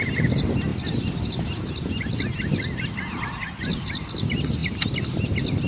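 Birds chirping in many short, quick notes, with a steady low rumble of outdoor background noise beneath.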